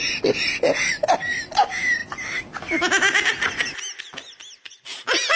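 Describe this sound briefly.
Laughter: a run of short rhythmic bursts.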